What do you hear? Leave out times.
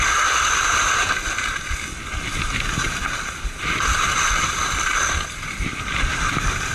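Skis scraping and hissing over packed snow through a series of turns.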